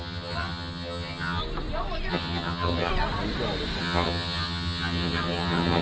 介壽獅子市場, Nangan Township - Walking through the market
Walking through the market, Traffic Sound